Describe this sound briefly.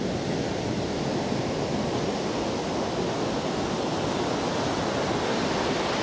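Ocean surf breaking on a sandy beach: a steady rush of foaming water.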